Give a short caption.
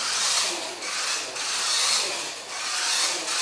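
Electric drive motor and gearbox of a WPL D12 RC mini truck running as it drives on a tile floor.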